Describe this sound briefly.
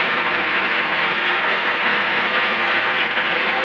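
Large theatre audience applauding and laughing, a steady, dense wash of clapping that carries through the whole stretch, heard through old kinescope-recorded sound.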